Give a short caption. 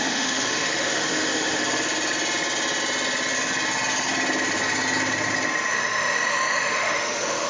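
Milling machine fly cutter taking a decking pass across the cast iron deck of a Ford Model A engine block: a steady, loud machining noise with a high whine, during the pass that cleans up the block's distorted deck surface.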